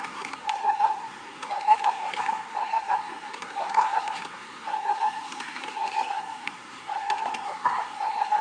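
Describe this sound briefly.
Lineated barbet calling.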